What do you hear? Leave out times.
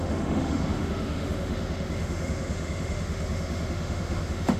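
Chevrolet Silverado pickup's engine idling steadily with an even low rumble.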